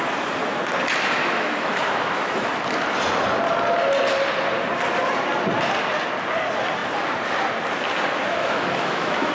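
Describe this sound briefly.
Ice hockey play in an arena: skates scraping the ice, with stick and puck clacks and thuds against the boards amid shouting voices.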